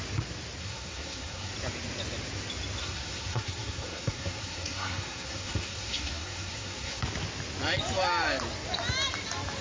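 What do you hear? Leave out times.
A volleyball being struck during a rally.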